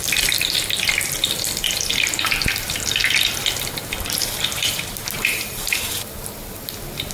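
Batter-coated stuffed green chillies (mirchi bajji) deep-frying in hot oil: steady sizzling with many small crackles and pops, thinning out after about six seconds.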